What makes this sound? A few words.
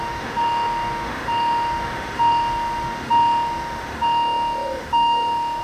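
crossing bell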